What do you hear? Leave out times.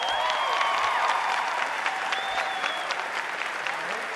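Large audience applauding.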